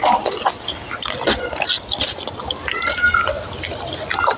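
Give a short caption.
A person chewing and biting a meal of dal, rice and papad: a run of short, wet mouth clicks and smacks with a few crunches.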